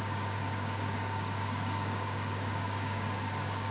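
A motor running steadily: a low hum with a constant higher whine above it.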